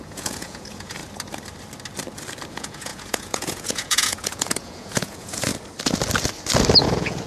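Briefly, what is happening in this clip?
Wire-mesh cage traps for catching ortolan buntings clicking and rattling as they are handled and opened.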